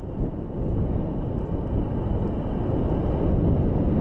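Wind buffeting the microphone of a motorbike rider's camera while riding, a low rumble that grows louder about a second in.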